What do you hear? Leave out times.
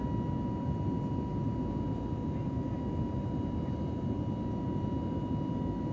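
Cabin noise inside an Airbus A320neo climbing out after takeoff.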